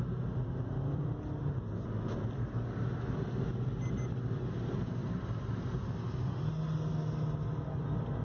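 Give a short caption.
Suzuki Swift Sport's 1.4-litre Boosterjet turbo four-cylinder engine heard from inside the cabin while driven on track, over steady road and tyre noise.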